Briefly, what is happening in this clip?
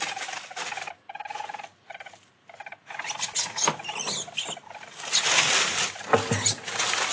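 A coypu (nutria) chewing food.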